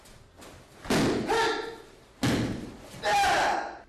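Thuds of a body being thrown onto the mat during a kempo throwing kata, with sharp kiai shouts. There are three loud, sudden bursts a little over a second apart, and the last is a drawn-out shout.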